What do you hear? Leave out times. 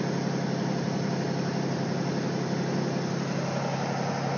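Cirrus SR22's six-cylinder Continental piston engine and propeller running at low taxi power, heard from inside the cockpit as a steady drone.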